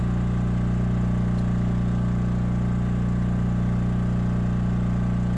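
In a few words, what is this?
generator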